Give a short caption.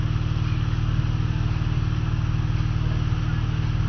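Ski boat's inboard engine running steadily at towing speed, a low even drone, with the rushing hiss of the churning wake and spray behind the boat.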